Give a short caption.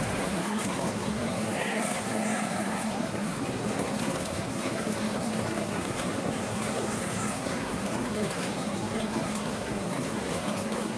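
Steady trickle of running water, with a constant low hum underneath.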